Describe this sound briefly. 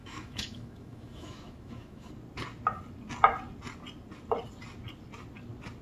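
A person chewing quinoa rice with thick soybean paste (gangdoenjang) close to the microphone: irregular wet mouth smacks and clicks, some of them much louder than the rest.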